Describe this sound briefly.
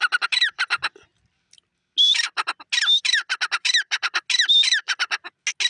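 Grey francolin calling.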